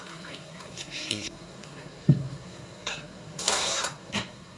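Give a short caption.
Dishes, pots and utensils being handled, with scattered clinks and knocks.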